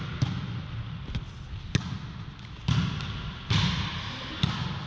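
A run of sharp slaps and thuds, about seven at uneven spacing, echoing in a large gymnasium: a volleyball being hit and landing, and players' shoes on the hardwood court, over a steady hall rumble.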